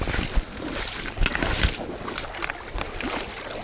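Water sloshing and splashing with scattered knocks and clatters, from someone moving through shallow flooded marsh water.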